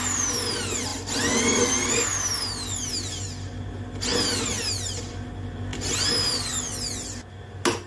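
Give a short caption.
Electric hand drill boring into a wooden beam in several runs, its motor pitch rising and falling as it loads and frees.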